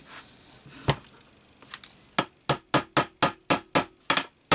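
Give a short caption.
Small hammer tapping a steel roll pin into the bronze pump housing of a Setra pump-up air rifle.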